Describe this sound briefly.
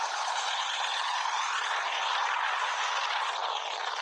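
Helicopter in flight heard from aboard: a steady rushing noise with a slow, swirling phasing quality and no distinct rotor beat.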